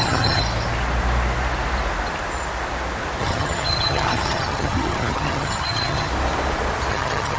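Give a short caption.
Steady low outdoor rumble with a few brief, faint high chirps from small birds, about three of them.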